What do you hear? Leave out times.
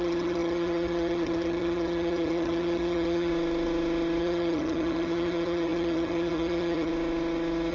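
Yamaha RXZ's 135 cc two-stroke single-cylinder engine running at a steady, high pitch, held at constant revs while cruising at speed.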